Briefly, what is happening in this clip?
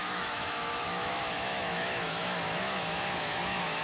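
Supercharged engine of a Chevrolet pulling pickup at full throttle, dragging the weight sled, its pitch wavering up and down.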